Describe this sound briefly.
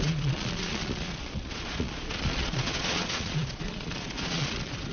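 Heavy storm rain driven by gusty wind in a tornado's outer circulation.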